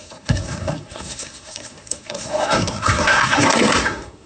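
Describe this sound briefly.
Hand tools and metal parts of a gas boiler clinking, knocking and scraping as the burner plate is taken off.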